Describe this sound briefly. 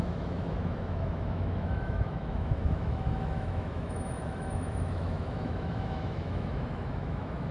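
Steady low rumble of outdoor harbour background noise, uneven in level.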